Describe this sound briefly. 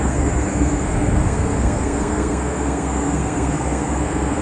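Steady outdoor ambience: a continuous high-pitched insect drone over a constant low rumble, with no distinct calls or events.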